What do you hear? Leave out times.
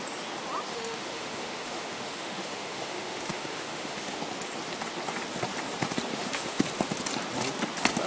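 Hoofbeats of a young Tennessee Walking Horse at a racking gait, with chains on its front feet.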